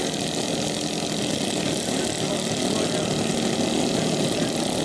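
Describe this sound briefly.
Several small racing lawnmower engines running together, a steady unbroken engine drone.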